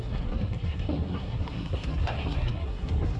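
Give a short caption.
Deep wind rumble buffeting the microphone of a mountain bike riding along a dirt trail, with frequent short clicks and rattles as the bike runs over bumps.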